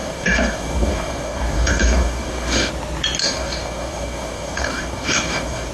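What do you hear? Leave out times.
Spoons clinking against ceramic coffee mugs while stirring in creamer.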